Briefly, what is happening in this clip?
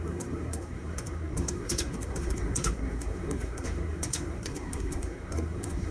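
Typing on a Logitech K380 keyboard.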